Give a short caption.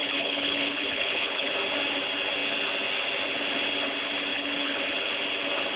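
Electric mixer running steadily, its twin beaters whirring through thick egg-cake batter.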